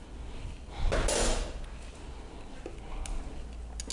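Spoon scraping against a metal stockpot, once for about half a second about a second in, then a few faint clicks of utensil handling, as excess salsa is taken out of an overfilled canning jar.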